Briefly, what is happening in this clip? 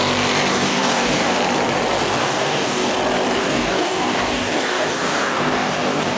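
Engines of several racing pickup trucks running at speed around an oval track, a steady loud engine noise.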